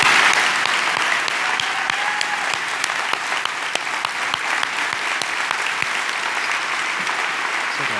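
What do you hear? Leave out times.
Audience applauding.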